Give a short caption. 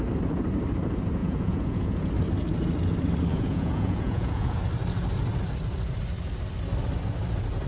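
Automatic car wash heard from inside the car.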